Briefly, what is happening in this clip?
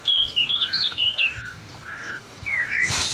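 Wild birds calling.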